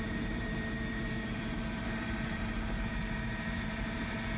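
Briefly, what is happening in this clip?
Helicopter engine and rotors running steadily, heard from inside the cabin as it lifts off and climbs, with a steady whine over a low rumble.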